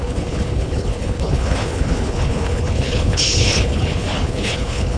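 Insects buzzing in short, high bursts: one at the start, a louder one about three and a half seconds in and a weaker one just after, over a low steady rumble.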